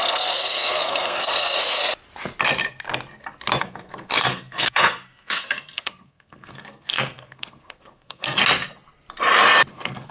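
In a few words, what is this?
power tool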